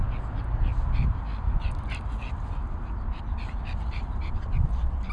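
Small dogs, a Yorkshire terrier and a Bichon, playing on grass under a steady wind rumble on the microphone. There are short high scratchy sounds at irregular spacing throughout and a brief rising whine near the end.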